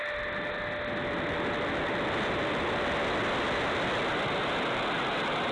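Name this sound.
ducted fan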